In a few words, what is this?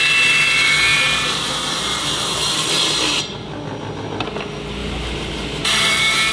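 table saw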